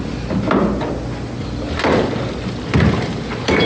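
A spatula knocking against the side of a glass mixing bowl while stirring thick zucchini fritter batter: about five soft, irregular knocks, the last one followed by a brief ringing tone.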